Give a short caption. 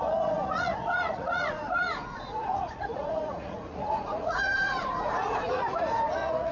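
Several voices shouting and calling out over one another around a rugby ruck.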